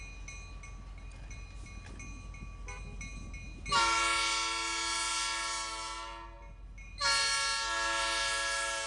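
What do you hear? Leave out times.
Diesel freight locomotive air horn.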